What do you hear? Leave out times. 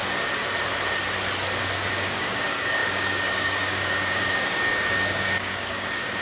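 Steady machine noise from an electric fan.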